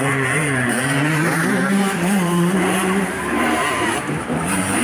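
Motocross dirt bike engines revving as the bikes ride the track, their pitch rising and falling with the throttle. More than one engine is heard at once.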